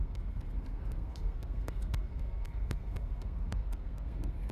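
Steady low rumble of a high-speed train heard from inside the carriage, with frequent faint ticks about four times a second.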